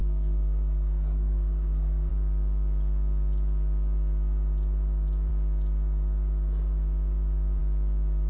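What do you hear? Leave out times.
Loud, steady mains-frequency electrical hum with a stack of overtones, plus a few faint, short high ticks.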